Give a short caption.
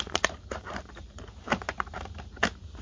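A vinyl Funko Pop figure being fitted back into its cardboard window box: crinkling of the plastic insert with many short, sharp clicks and taps of vinyl on cardboard and plastic.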